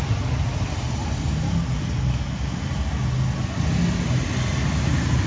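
Steady low rumble of road traffic in the background, with no distinct clicks or other events.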